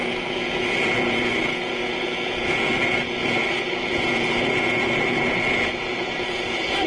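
Frhan RC 300 table radio being tuned across the dial: loud static and whistling tones with garbled broadcast sound between stations.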